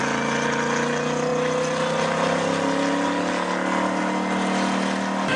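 Bentley Continental GT3 race car's twin-turbo V8 running hard on track, its note climbing slowly as it accelerates. The note changes suddenly about half a second in, and breaks off briefly near the end.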